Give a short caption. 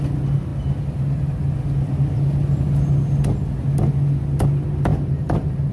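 Cleaver chopping roasted duck on a thick round wooden chopping block.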